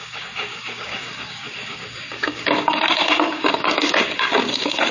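Belgian Malinois puppies play-fighting: faint rustling at first, then from about halfway in a quick run of short yips and scuffles.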